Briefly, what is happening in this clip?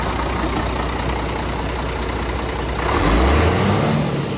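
Scania R114L 380 truck's turbo diesel engine idling steadily.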